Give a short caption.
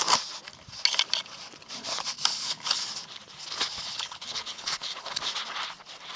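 Camera handling noise: something rubbing, scraping and knocking right against the camera body and its microphone, in loud irregular scrapes and crackles.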